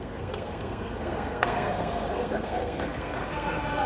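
Badminton rackets striking the shuttlecock during a fast doubles rally: a few sharp hits, the loudest about one and a half seconds in, over the chatter of spectators in the hall.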